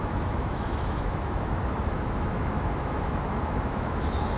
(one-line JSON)
{"title": "Campolide, Portugal - Pedreira da Serafina", "date": "2014-11-05 17:31:00", "description": "Recorded at an old quarry. Serafina.Lisbon.", "latitude": "38.73", "longitude": "-9.18", "altitude": "125", "timezone": "Europe/Lisbon"}